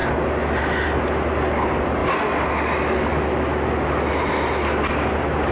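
Steady machinery noise: an even rush with a low hum underneath, starting and stopping abruptly.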